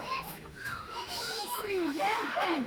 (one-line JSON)
{"title": "Pumula, Bulawayo, Zimbabwe - a praise poem for the new couple...", "date": "2013-12-21 15:35:00", "description": "… a praise poem performed by a woman poet, and a thanks-giving hymn by the whole community while a long line of guests is getting in place to offer their congratulations and gifts to the new couple; all this, framed by the announcements of the event’s master of ceremony…", "latitude": "-20.15", "longitude": "28.48", "altitude": "1352", "timezone": "Africa/Harare"}